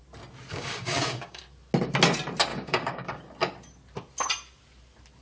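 A hand tool scraping and rasping against a small wooden block held in a bench vise, in two runs of quick strokes, the second louder, followed by three sharp knocks.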